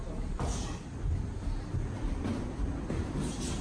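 Kickboxing sparring: a few sharp thuds of gloved punches and shin-guarded kicks landing, about half a second in and again near two and a half and three and a half seconds, with footsteps on the ring floor over a low steady rumble.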